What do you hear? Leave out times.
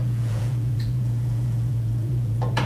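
Room tone in a meeting room: a steady low hum.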